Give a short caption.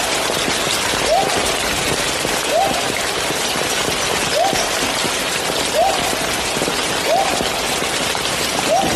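Steady rain falling.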